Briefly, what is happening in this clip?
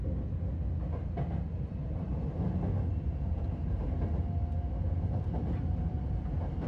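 Running sound of Hokushin Kyuko electric train 7055F.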